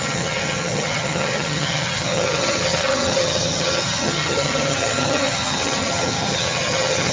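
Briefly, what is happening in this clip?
Roborock S6 robot vacuum running as it cleans a shaggy rug: a steady whir from its suction fan and brushes, with a faint even tone in it.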